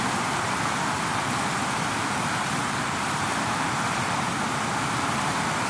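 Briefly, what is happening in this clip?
Fast-flowing river rushing over rapids and around boulders, a steady, even rush of water.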